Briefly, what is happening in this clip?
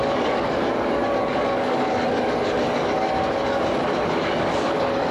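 EMD GP-9 diesel-electric locomotive's 16-cylinder 567 two-stroke diesel engine running, loud and steady from inside the cab, mixed with the rumble of the train on the rails.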